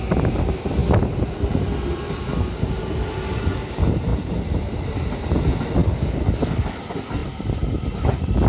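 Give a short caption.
A JR West silver commuter electric train passes close by with a loud steady rumble and rapid clicking from its wheels running over the rail joints. Thin tones ride above the rumble.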